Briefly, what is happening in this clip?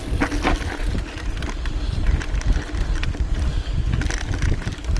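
Mountain bike riding down a dirt singletrack trail: tyres on dirt, the bike rattling over roots and bumps, and wind rumbling on the camera microphone.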